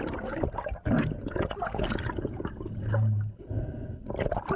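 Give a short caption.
Water sloshing, splashing and gurgling around a camera bobbing at the sea surface and dipping under, in irregular bursts.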